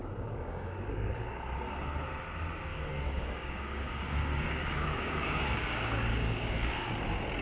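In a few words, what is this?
vehicle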